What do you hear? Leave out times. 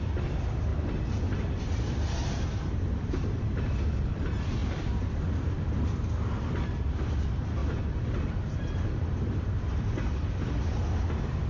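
Freight train of covered steel-coil cars rolling past: a steady low rumble of wheels on rail, with scattered clicks of the wheels over rail joints.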